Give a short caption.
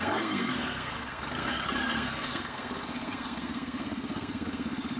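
Yamaha FZS-V3's 149 cc air-cooled single-cylinder engine, freshly started, heard at the exhaust.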